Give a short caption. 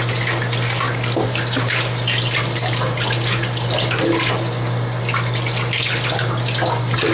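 Kitchen faucet running into a stainless steel sink while the black plastic filter basket of a Black & Decker coffee maker is rinsed and scrubbed by hand with a sponge.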